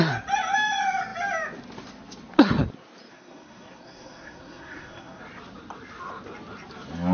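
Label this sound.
cattle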